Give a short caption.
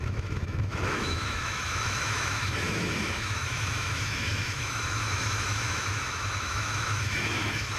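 Freefall wind rushing loudly over an action camera's microphone.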